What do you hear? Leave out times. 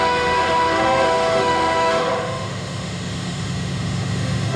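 Diesel freight locomotive's multi-note horn blowing repeated blasts.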